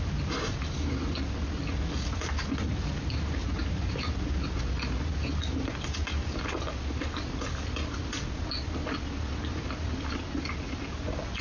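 A person biting into and chewing a mouthful of soft thick-cut toast spread with green chili sauce, heard close up as scattered wet mouth clicks over a steady low hum.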